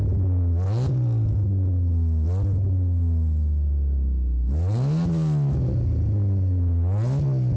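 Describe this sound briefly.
Mitsubishi Eclipse engine heard at the exhaust through a large single aftermarket tip.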